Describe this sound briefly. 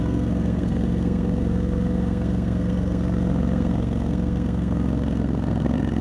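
Triumph Scrambler 1200 XC's 1200 cc parallel-twin engine running steadily while the motorcycle cruises.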